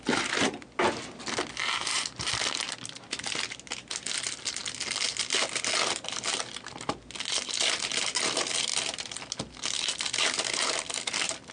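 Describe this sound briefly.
Panini Prizm football trading cards being handled and flipped through: a string of short crinkles and rustles as cards and their plastic slide against each other.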